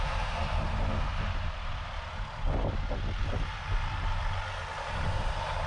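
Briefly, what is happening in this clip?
Mercedes-Benz Sprinter 4x4 van driving slowly through soft beach sand toward the microphone, its engine running under load as it pulls clear after traction tracks were used. Gusty wind rumbles on the microphone throughout.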